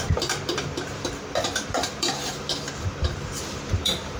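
Light, irregular clicks and taps of steel plates and a utensil being handled as dhokla batter is scraped into a second steel plate.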